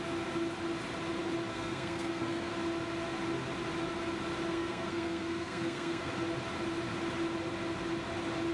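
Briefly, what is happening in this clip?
Steady hum at an unchanging pitch from the electrical equipment of a 71-911EM 'Lionet' low-floor tram, heard inside the cab over a constant background rumble.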